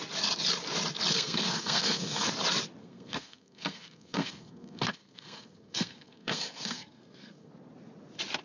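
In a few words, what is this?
scraping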